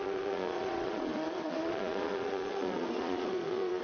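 Drag-racing motorcycle's engine held at high, steady revs during a burnout, spinning the rear tyre. The note dips briefly twice.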